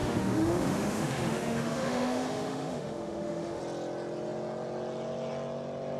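Two drag cars, a Fox-body Mustang V8 and a red car, launching off the line and accelerating down the strip. The engine note rises, drops at a gear change about two and a half seconds in, then climbs again as the cars pull away and grow quieter.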